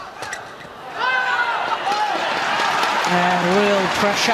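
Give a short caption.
Badminton rally in an arena: sharp racket strikes on the shuttlecock and short squeaks of shoes on the court floor.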